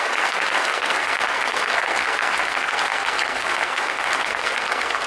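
Large audience applauding: dense, steady clapping from many hands, easing slightly near the end.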